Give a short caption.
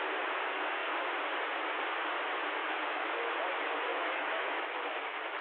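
Steady static hiss from a CB radio's speaker between transmissions, with a few faint whistling tones from weak signals buried in it.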